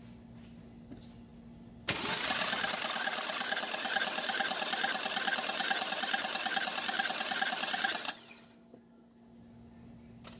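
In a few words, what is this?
engine cranking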